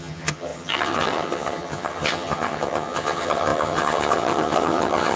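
Skateboard wheels rolling over paving-slab joints, giving a regular clacking of short clicks that starts about half a second in and reaches about four a second.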